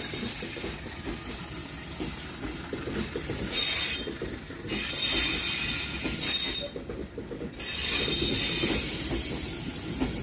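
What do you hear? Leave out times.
Shunting passenger train rolling slowly over the rails, its steel wheels squealing in thin high tones that come and go over a steady low rumble.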